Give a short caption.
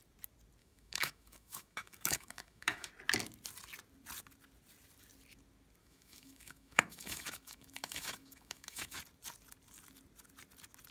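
Slime being squeezed out of plastic piping bags and stretched and folded by hand, giving irregular sticky clicks, pops and crackles.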